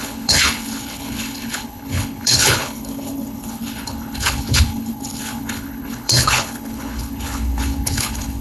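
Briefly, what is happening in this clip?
Spatula scraping and clacking against a wok as stir-fried noodles are tossed, with a handful of louder clacks at irregular intervals.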